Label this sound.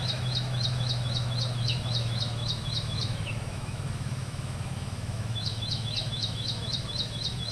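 chirping animal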